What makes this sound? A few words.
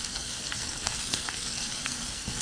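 frying fish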